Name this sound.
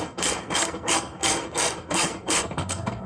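ratchet wrench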